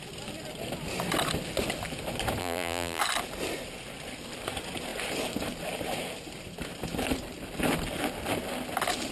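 Mountain bike rolling down a rocky dirt trail, the tyres crunching over dirt and stones with irregular clattering knocks as the bike hits rocks and roots, and a short, louder burst of noise about three seconds in.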